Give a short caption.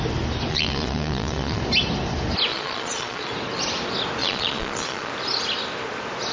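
Small birds chirping now and then, short high chirps over a steady outdoor background noise.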